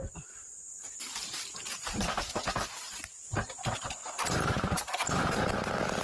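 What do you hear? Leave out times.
Stihl 070 two-stroke chainsaw running loud.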